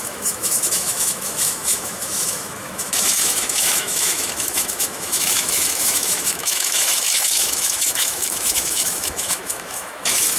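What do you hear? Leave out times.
Dry fallen leaves rustling and crunching in separate bursts under footsteps and handling.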